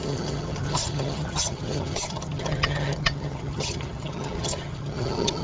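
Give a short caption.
Ratchet wrench clicking in short runs as it turns the pressing screw of a chain-breaker tool, forcing a rivet out of an old motorcycle drive chain.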